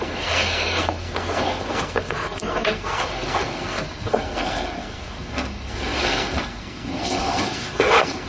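Hands handling a steel die holder at a lathe: faint rubbing and light metal clicks, with one sharp click about two and a half seconds in.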